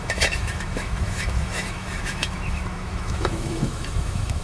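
Cookware being handled: a pot and its lid give a few scattered light clinks and knocks over a steady low rumble.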